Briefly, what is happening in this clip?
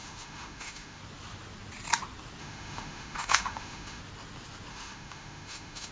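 Small scissors cutting through fabric: about eight short, crisp snips at uneven intervals, faint overall.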